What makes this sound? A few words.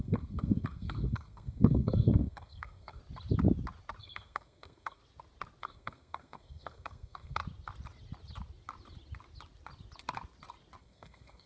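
horse hooves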